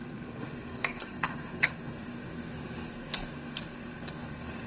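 A metal fork clinking against a ceramic plate several times: a quick run of sharp clinks about a second in, and two more near the middle, as the fork is set down. A faint steady hum runs underneath.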